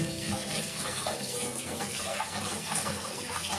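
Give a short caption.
Kitchen tap running into a sink, with a few knocks of things being handled in the water.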